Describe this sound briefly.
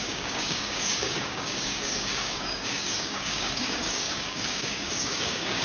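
Multi-station pneumatic machine for gas-spring bed lift supports.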